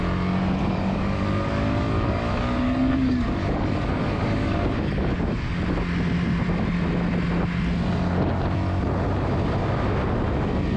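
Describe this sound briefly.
Yamaha XSR125's single-cylinder four-stroke engine under way.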